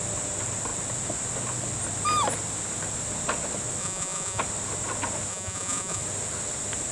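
A puppy gives one short whine about two seconds in, while light clicks and knocks of plastic bottles sound now and then as a puppy noses among them in a plastic paddling pool. A steady high-pitched hum runs underneath.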